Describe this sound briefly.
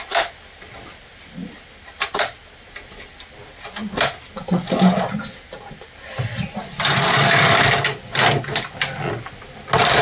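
Domestic flatbed knitting machine: a run of sharp metallic clicks as needles and fittings on the needle bed are handled.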